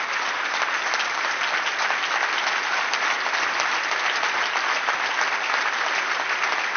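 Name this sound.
applause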